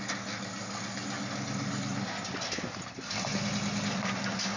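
Old pickup truck's engine running as it crawls over a dirt mound. The engine note fades for about a second just past the middle, then comes back louder, with scattered clicks and knocks over it.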